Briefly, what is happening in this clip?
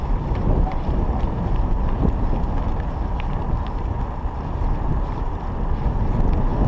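Steady wind rumble on a chest-mounted action camera's microphone while cycling along a paved road.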